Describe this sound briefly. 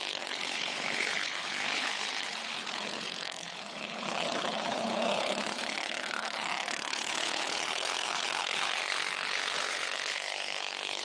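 Several racing go-kart engines running hard as the karts lap the track, a buzzing engine note whose pitch repeatedly rises and falls as they accelerate and back off through the corners.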